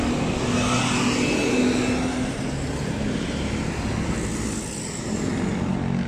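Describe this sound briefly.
Road traffic going past close by: engines and tyre noise from passing vehicles, a continuous rumble at an even level.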